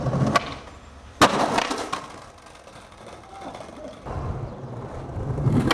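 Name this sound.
skateboard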